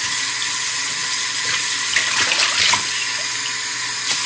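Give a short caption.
Kitchen tap running steadily into the sink, with scattered scrapes and light knocks of a sponge wiping the countertop and basin.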